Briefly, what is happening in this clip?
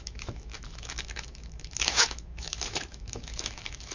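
Crimped foil wrappers of Bowman baseball card packs being torn open and crinkled by hand, in irregular sharp rips and crackles.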